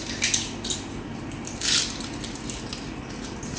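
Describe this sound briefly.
Foil wrapper of a Kinder Surprise chocolate egg crinkling in short, irregular bursts as it is peeled off and the egg opened by hand.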